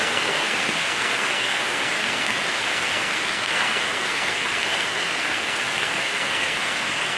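Steady, even hiss of outdoor background noise, with no distinct events in it.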